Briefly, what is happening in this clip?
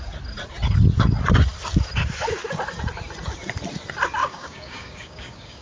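Beagle puppy sniffing and snuffling in short irregular bursts as it noses at the grass.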